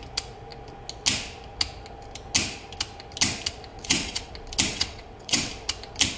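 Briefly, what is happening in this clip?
Old Smith & Wesson revolver being dry-fired double-action on snap caps.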